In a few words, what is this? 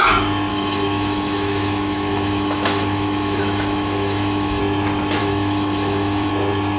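knife sharpener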